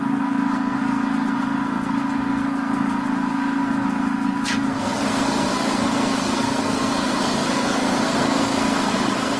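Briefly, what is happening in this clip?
Orion V CNG transit bus running steadily.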